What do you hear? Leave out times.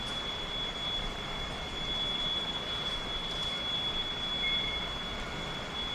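Mercedes-Benz fire engine running while parked, a steady drone with several high, level whining tones.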